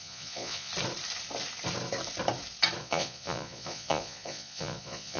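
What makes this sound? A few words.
frying pan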